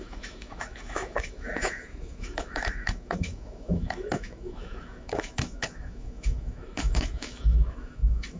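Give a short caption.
Irregular small clicks and knocks of hard plastic being handled: a hand working a float inside a PVC tube in a plastic tank.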